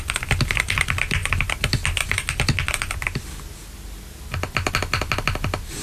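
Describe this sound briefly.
Fast typing on a GMK67 mechanical keyboard fitted with Gateron G Pro 2.0 Yellow linear switches, PBT XDA keycaps and a foam-filled, tape-modded case.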